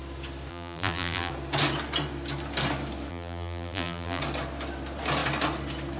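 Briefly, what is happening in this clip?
Excavator's diesel engine running steadily, with many sharp knocks, cracks and clanks from the machine working through brush and debris while clearing land.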